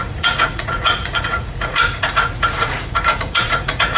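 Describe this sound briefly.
Metal clicking at the front brake caliper as its mounting bolts are worked in with a hand tool: a few scattered knocks.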